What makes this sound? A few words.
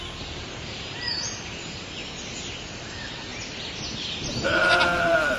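sheep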